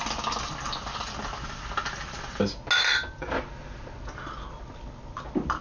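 A canned drink poured into glasses with a soft fizzing hiss, then a short sharp clink of glasses about two and a half seconds in, followed by a few small knocks.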